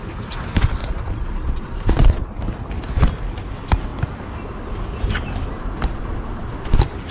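Handling noise from a baitcasting rod and reel worked in the hands close to the microphone: a series of irregular knocks and clicks, the loudest about two and three seconds in and again near the end.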